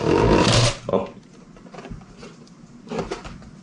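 A snug cardboard lid sliding up off a model-kit box: a loud rushing scrape that ends with a soft cardboard knock as the lid pulls free, within the first second.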